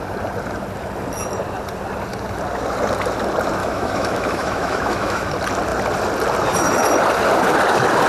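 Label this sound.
waves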